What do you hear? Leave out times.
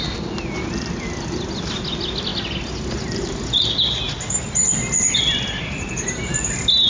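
Mixed evening birdsong: several birds singing and calling in short, scattered phrases.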